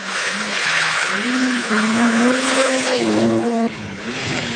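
Rally car engine revving hard through a bend, its pitch climbing and dropping again with quick gear changes, over a loud hiss. Near the end the sound cuts abruptly to another rally car's engine running more steadily.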